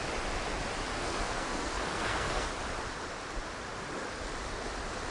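Small ocean surf breaking and washing up a sandy beach as a steady hiss, with one wash swelling louder about two seconds in.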